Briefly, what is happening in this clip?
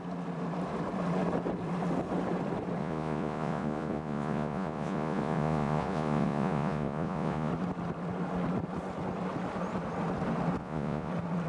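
Skeeter bass boat's outboard motor running at a steady pitch while underway.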